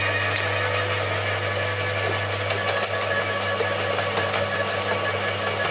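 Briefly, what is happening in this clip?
Electric roller shredders (Bosch AXT 2300 and Atika LH 2500) running, their motors giving a steady hum with a few constant tones.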